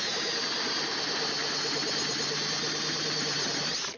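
Ridgid cordless drill spinning a Pistol Bit ice auger, boring steadily down through lake ice, with a high motor whine that stops suddenly at the end.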